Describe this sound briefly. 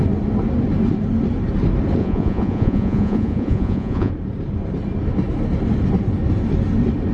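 Tasrail container freight train's wagons, loaded with shipping containers, rolling past: a steady rumble of steel wheels running on the rails.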